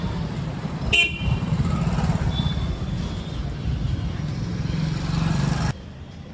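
Street traffic of motorbikes and scooters running past, with a short, loud horn honk about half a second in and fainter horn beeps around it. The traffic sound drops suddenly about five and a half seconds in.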